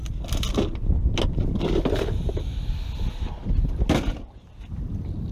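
Knocks and scrapes of people moving and handling things on a boat deck, over a steady low rumble of wind on the microphone. Several sharp knocks come in the first half, with the loudest about three and a half seconds in.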